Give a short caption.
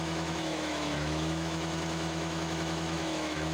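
Motor scooter engine revved through its muffler and held at high revs.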